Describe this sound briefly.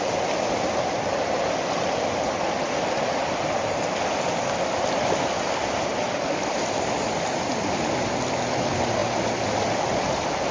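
Class 3 whitewater rapid rushing steadily as fast water pours over and around large boulders.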